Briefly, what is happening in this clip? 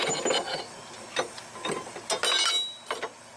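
Ratchet wrench clicking in irregular bursts, with clinks and knocks of metal, as bolts are turned to mount a tractor seat.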